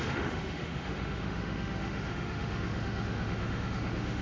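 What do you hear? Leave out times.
2000 Toyota Celica GT's 1.8-litre four-cylinder engine just started.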